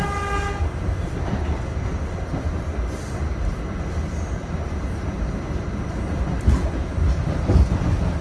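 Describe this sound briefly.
R68A subway car running on the rails, heard from inside the car.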